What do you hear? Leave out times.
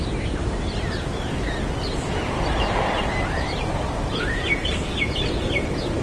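Birds chirping and calling in a continuous chatter of short notes.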